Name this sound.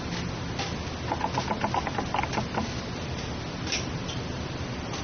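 scissors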